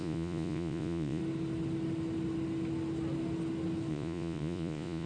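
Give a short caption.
Steady drone of a Boeing 737-700 taxiing with its CFM56 engines at idle, heard inside the passenger cabin as a constant low hum with a steady tone.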